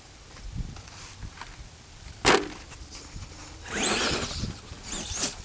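Brushed electric motor of an ECX Amp MT RC monster truck, running on a 3S battery, whining as it revs up and down, with its tyres scrabbling on dirt as it drives past. It is loudest about three and a half to four and a half seconds in. A sharp knock comes about two seconds in.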